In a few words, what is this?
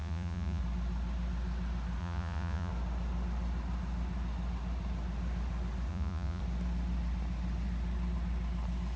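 truck engine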